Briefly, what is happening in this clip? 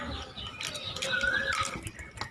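Hands kneading ripe tamarind in water in a small steel bowl: wet squishing with light clicks and knocks against the steel.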